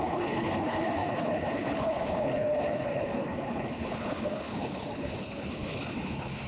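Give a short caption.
Odakyu 3000-series electric train running into the platform: wheels rumbling over the rails, with the whine of its IGBT VVVF inverter and traction motors sliding steadily down in pitch as the train brakes.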